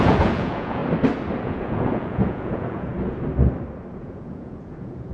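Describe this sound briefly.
Thunder.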